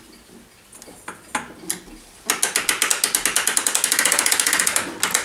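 Ratchet click of an American-style mainspring winder clicking rapidly, about a dozen clicks a second for some three seconds, as a bracket clock's mainspring is wound down inside the winder's steel hoop. A few faint clicks come before the run.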